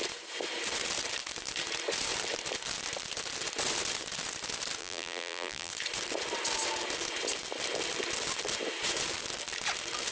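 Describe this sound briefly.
Plastic bags full of beads crinkling, with the beads inside rattling, as packets are handled and laid into a plastic drawer: a steady run of small clicks and crackles.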